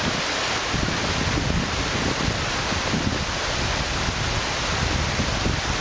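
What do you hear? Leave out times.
Steady rushing of a waterfall and its cascades on a mountain river, with wind buffeting the microphone in irregular low gusts.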